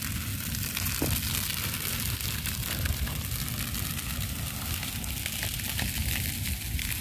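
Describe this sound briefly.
Wildfire crackling as flames burn through dry undergrowth and small trees.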